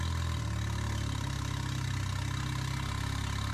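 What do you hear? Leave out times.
Freshly installed Audi TT Cup 2.0 TFSI turbocharged four-cylinder race engine starting.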